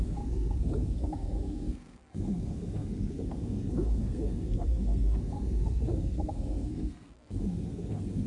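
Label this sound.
bubbling water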